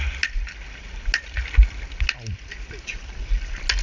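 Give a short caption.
A stick breaking and knocking thin pond ice: sharp, irregular cracks and clicks with water sloshing and ice pieces splashing.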